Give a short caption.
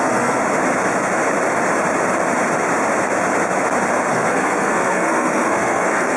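Small forest waterfall and the rocky stream below it rushing steadily, running high with rainy-season rainwater.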